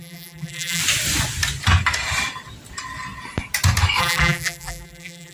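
Handling noise from hands and the phone moving over an amplifier's metal chassis: two stretches of rustling, each with a sharp click or knock, and a single sharp click between them.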